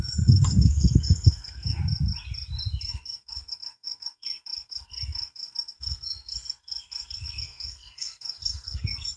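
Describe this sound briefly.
An insect chirping steadily in a fast, high-pitched pulse, with birds chirping now and then.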